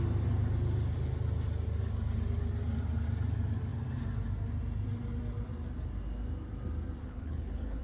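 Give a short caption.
MBTA HSP46 diesel locomotive pushing a departing commuter train, its engine rumbling under load. The sound fades steadily as the train pulls away.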